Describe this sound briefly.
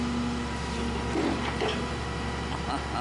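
Diesel engine of a grapple-claw bulk trash truck running steadily while its hydraulic knuckle-boom crane folds back to its stowed position.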